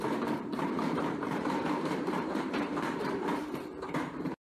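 Hard plastic wheels of a ride-on swivel car rolling over a tile floor: a continuous rattling rumble full of little clicks, cutting off abruptly near the end.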